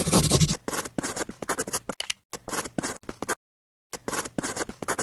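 Pen scratching on paper as handwriting is written out: a quick run of short scratchy strokes, with a half-second pause a little past the middle.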